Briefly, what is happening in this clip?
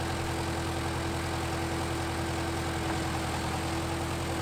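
Bulldozer's diesel engine running loud and steady with a deep drone.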